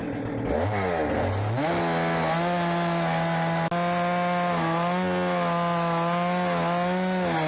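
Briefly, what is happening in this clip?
An engine revving, blipped down and up several times.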